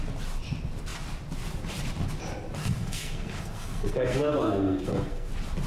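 Bare feet shuffling and stepping on padded training mats as boxers move around in a slipping drill, with scattered soft taps. A short stretch of voice comes in about three and a half seconds in and is the loudest sound.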